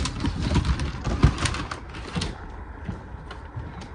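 Clicks, knocks and low thumps of a person walking with a handheld phone gimbal and passing through a doorway, a dense clatter for the first couple of seconds and then scattered clicks.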